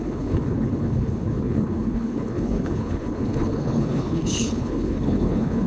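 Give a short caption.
Steady in-cabin noise of a car being driven: a low hum of engine and tyres on the road, with a few faint clicks.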